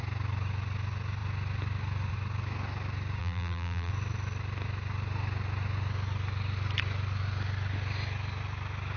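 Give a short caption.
Light aircraft's piston engine running steadily at a distance, a constant low hum.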